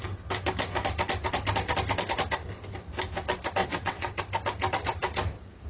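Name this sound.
flour sifter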